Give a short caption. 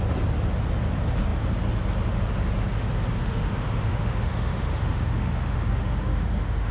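Semi-truck diesel engine running at low speed with a steady low rumble.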